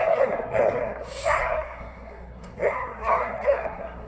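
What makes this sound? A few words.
dog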